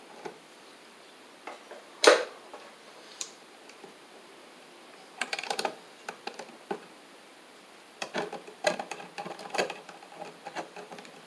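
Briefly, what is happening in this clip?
Pliers and wire strippers working electrical wires at a junction box: irregular sharp clicks and snaps.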